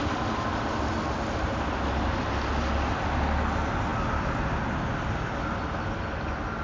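McDonnell Douglas MD-82's rear-mounted Pratt & Whitney JT8D turbofans at approach power on final approach: a steady rushing drone with a low rumble and a faint whine, easing slightly near the end.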